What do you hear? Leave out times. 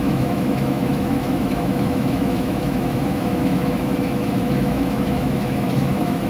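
Steady roar of commercial gas wok burners and the kitchen exhaust hood fan, with a constant hum.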